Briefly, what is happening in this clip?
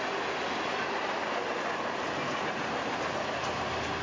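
Train rolling past: a loud, steady rumble and rattle of wheels on rail.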